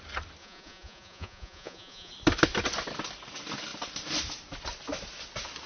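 A large stone being pried up and dragged over rocky, gravelly ground: a dense run of scraping, crunching and clattering that starts suddenly about two and a half seconds in, after a few light clicks.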